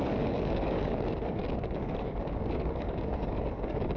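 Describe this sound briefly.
Wind buffeting the microphone over the running engine of an Aprilia Sportcity Cube 250 scooter being ridden.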